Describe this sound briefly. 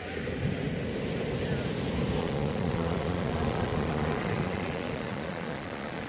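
Ocean surf: a wave breaks and its foam washes up the sand and against boulders.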